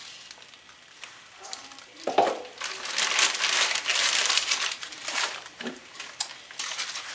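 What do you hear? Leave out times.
Crinkling and rustling of a brown sugar bag being handled as the sugar is poured into the pot and the bag is put down, with a few light clicks.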